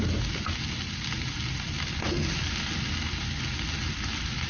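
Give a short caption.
Butter and oil sizzling steadily in a frying pan as sliced zucchini is dropped in by hand, with scattered light clicks and clatters of the slices landing in the pan.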